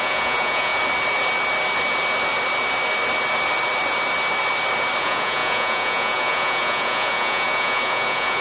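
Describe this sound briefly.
Electric blower motor running steadily: a constant rush of air with a steady high whine.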